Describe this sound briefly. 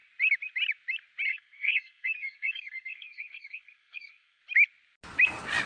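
Pied avocets calling.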